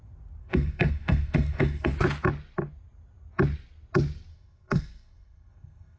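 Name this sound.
hammer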